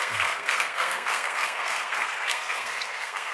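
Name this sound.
applause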